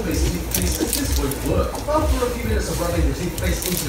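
Low talking voice with scattered faint clicks and crackles from a handheld pineapple corer-slicer being twisted through the fruit.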